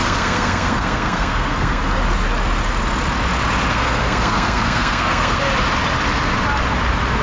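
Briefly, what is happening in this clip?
Road traffic on a city street: cars driving past.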